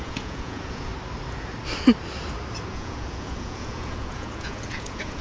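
A small dog gives one short yelp that falls in pitch, about two seconds in, over steady background noise.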